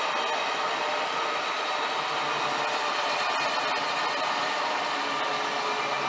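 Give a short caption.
Electric overhead hoist motor running steadily with a whine, moving a car body shell on its lift.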